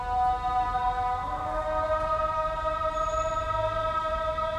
Soundscapes > Urban
Tirana City Ambience Muezzin rrugaKavajes
A muezzin in a quiet street nearby the Dine Hoxha Mosque in Tirana, december 2025, daytime, followed by a 1mn ambience. Recorded with 2 x EM272 Micbooster Omni microphones & Tascam FR-AV2
call-to-prayer, islam, tirana, muezzin, bektashi, field-recording, albania, muslim, prayer, mosque